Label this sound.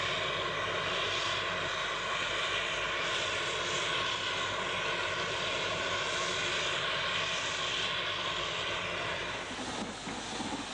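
steam locomotive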